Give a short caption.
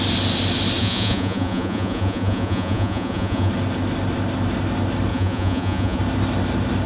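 Coin-operated ice vending machine bagging ice: a loud hiss cuts sharply on and off in two short bursts.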